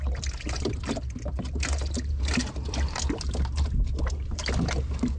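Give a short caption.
Irregular knocks and clatters of handling aboard a small wooden fishing sampan, over a steady low rumble.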